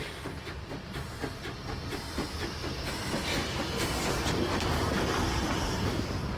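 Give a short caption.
Steam train approaching and passing close by: the locomotive's regular exhaust beats and rumble grow steadily louder.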